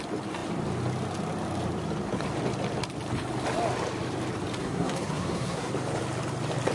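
Sweep oars of an eight-seat rowing shell working through the water, splashing, with a few sharp knocks. Wind buffets the microphone, and a low steady hum sets in about half a second in.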